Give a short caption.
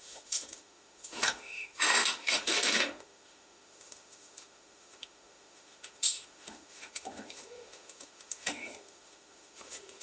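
Plastic and metal parts of a laser printer's fuser assembly being handled and fitted together by hand: scattered clicks and light clatters.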